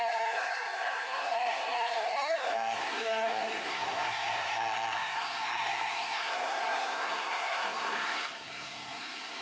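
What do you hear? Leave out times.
WEN benchtop thickness planer running and planing a softwood board: a steady motor whine made of several stacked tones, dipping slightly in pitch under load a few times.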